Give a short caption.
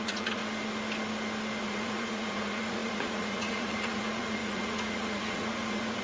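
Steady machine hum, like a fan running, with a low droning tone and a fainter higher whine.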